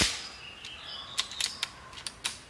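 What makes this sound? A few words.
air rifle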